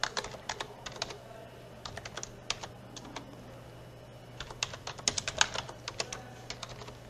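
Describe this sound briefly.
Typing on a computer keyboard: key clicks in short bursts with pauses between them, over a steady low hum.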